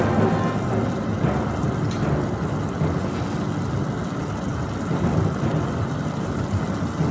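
Soup boiling in a pot around a thawing frozen block: a low, steady bubbling.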